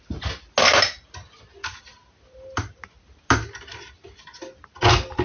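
Irregular clicks, taps and scrapes of a screwdriver and metal parts being handled on the BMW i3 inverter's metal casing as its cover is worked loose, with a couple of louder clatters about half a second in and about four and a half seconds in.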